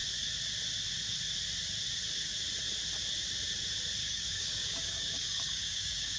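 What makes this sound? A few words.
insects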